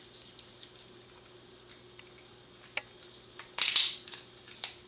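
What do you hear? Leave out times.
A Pembroke Welsh Corgi gnawing a dried cow tail wrap chew.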